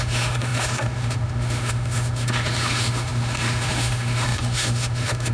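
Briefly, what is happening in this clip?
Rustling and handling of paper items.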